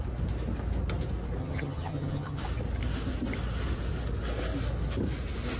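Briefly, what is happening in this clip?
Steady hissing background noise at a street food stall, with a few light clicks.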